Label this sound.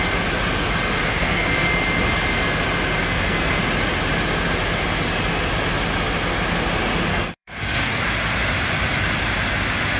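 grain conveyor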